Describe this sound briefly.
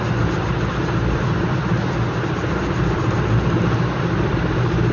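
Steady low rumble and hum of background noise, unchanging in level, with no distinct events.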